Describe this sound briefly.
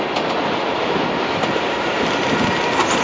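JR Freight EF210 electric locomotive hauling a long container freight train past, the wagons' wheels clattering over rail joints and pointwork.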